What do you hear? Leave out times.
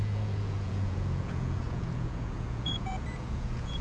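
City street traffic.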